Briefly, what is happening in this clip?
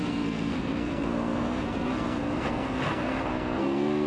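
Yamaha YZ250 two-stroke dirt bike engine being ridden hard, its pitch climbing and dropping over and over as the rider works the throttle and gears.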